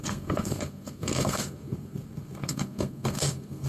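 Handheld Stampin' Up Fast Fuse adhesive applicator run along paper box flaps, laying adhesive. It gives a scattered series of short clicks and scrapes, the sharpest about three and a half seconds in.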